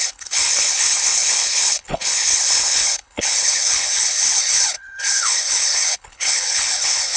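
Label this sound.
coucal chick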